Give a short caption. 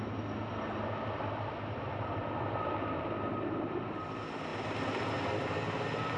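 Turbine helicopters running overhead: steady rotor and engine noise with a thin high whine.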